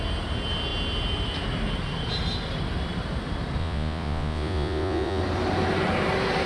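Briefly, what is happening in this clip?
Heavy road traffic on a flyover: a steady rumble of truck, car and auto-rickshaw engines and tyres, with short high-pitched sounds coming and going.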